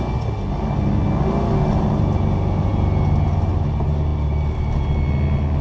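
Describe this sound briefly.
Engine of an off-road vehicle running under load as it drives across sand dunes, with a few sharp knocks from the vehicle along the way.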